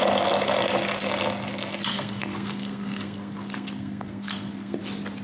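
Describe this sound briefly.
Beer poured from a can into a glass mug.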